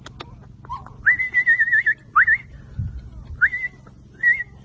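Four short high whistles from a person: each jumps up in pitch and holds with a slight warble, the first about a second long and the rest brief. A few quick clicks come just before them at the start.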